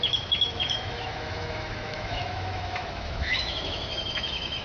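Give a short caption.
Small birds chirping and singing in short trills and calls throughout.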